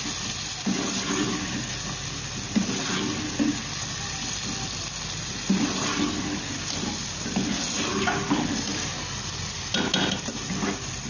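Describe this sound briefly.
Chickpea curry frying and sizzling in a metal pot while a metal ladle stirs through it, with irregular scrapes and knocks of the ladle against the pot. The chickpeas are being fried (bhuna) in their masala with green chillies.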